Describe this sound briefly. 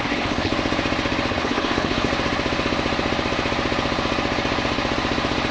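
Homemade engine-driven circular saw bench running steadily while coconut-palm logs are sawn into blocks.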